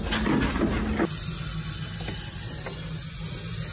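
Narrow-gauge steam locomotive hissing steam, with a few sharp metallic clanks in the first second or so.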